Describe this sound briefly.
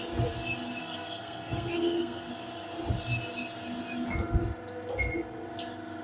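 Honing machine running in a cylinder liner of an S44 engine block, honing the bore to size for new pistons and rings.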